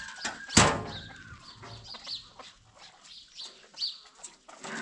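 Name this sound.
chicken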